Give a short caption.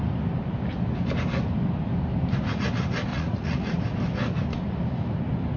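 Kitchen knife slicing raw beef on a bamboo cutting board.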